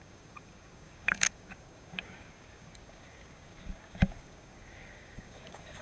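Muffled underwater sound picked up through an action-camera housing held below the surface: a low steady water hiss broken by a few sharp knocks and clicks, the loudest a quick pair about one and a half seconds in and a single one about four seconds in.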